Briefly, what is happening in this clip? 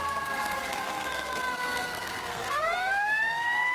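Fire engine siren wailing: its pitch slowly falls.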